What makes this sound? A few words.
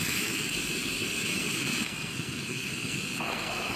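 camp stove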